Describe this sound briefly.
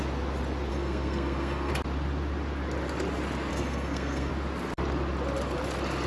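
Steady low hum of an idling vehicle engine, likely the tow Jeep Wrangler, with a few sharp metallic clicks from the trailer hitch and jack being worked.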